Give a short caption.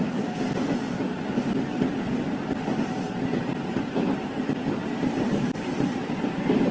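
Nankai Koya Line electric commuter train running at speed, heard from the driver's cab: a steady running rumble as it picks up speed, with a few sharp wheel clacks over the track.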